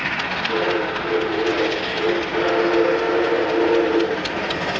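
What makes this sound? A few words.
steam train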